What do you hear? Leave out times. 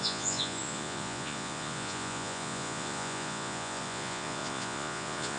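Heavy truck engine running steadily as a GMC tow truck drives through flood water.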